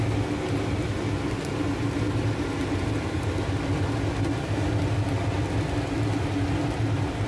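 A fan running steadily: an even whoosh with a low hum under it.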